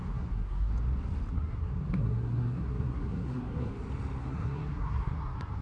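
A motor vehicle passes on a wet road: its engine hum rises briefly about two seconds in, holds, and fades out a few seconds later. Underneath is a steady low wind rumble on the microphone and the hiss of the wet street.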